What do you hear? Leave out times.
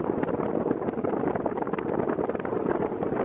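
Arno Xtreme Force Breeze VB40 40 cm electric fan running at its medium speed setting: a steady rush of air from the blades with a constant hum, the airflow buffeting the microphone in front of the grille.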